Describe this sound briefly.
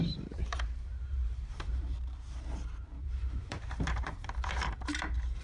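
Handling noise from a plastic chainsaw housing: light clicks and taps as the fuel cap is worked off.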